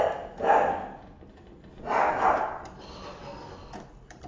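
A wire whisk scraping and clicking against a stainless steel saucepan as chocolate pudding thickens over a low flame, with three loud short bursts over it, the first two close together at the start and the third about two seconds in.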